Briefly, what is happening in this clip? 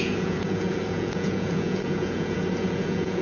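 Air fryer fan running with a steady whir, with a few light clinks of a metal spoon against a ceramic bowl as yogurt is spooned and stirred.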